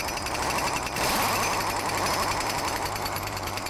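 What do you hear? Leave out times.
Pneumatic impact wrench hammering rapidly as it drives a puller's forcing screw to press the clutch pack off the Twin Disc PTO shaft taper.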